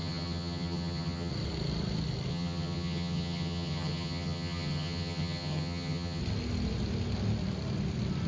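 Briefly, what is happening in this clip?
Steady rumble of passing road traffic.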